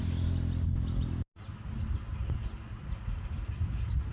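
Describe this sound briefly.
Birds chirping over quiet rural background.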